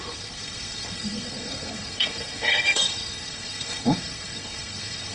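Steel parts of a Logosol Smart Splitter log splitter clinking as they are handled and fitted: one clink about two seconds in, a quick run of ringing metal clinks around three seconds with the loudest strike, and a duller knock a second later.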